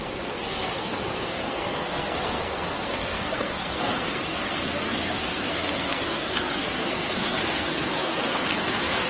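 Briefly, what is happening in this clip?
Fremont River, a mountain brook, running: a steady rush of flowing water that grows gradually louder.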